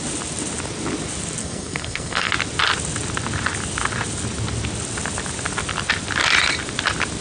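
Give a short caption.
Sporadic plastic clicks and clacks of a Megaminx puzzle's faces being twisted by hand, coming in short clusters.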